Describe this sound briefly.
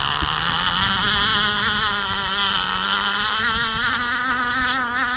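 K&B 7.5cc two-stroke glow engine of a Prater Lap Cat radio-controlled racing boat running hard on the water, a high buzzing note that wavers in pitch.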